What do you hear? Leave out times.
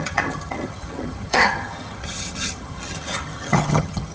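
Sheet-metal repair panel being worked through an English wheel: faint regular ticking as it is rolled, broken by several sharp metallic clinks with a short ring.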